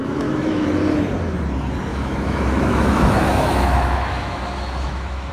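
A box truck passing on the road, its engine rumble and tyre noise swelling to a peak about three to four seconds in and then fading.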